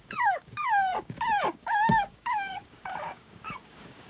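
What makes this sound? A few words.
puppy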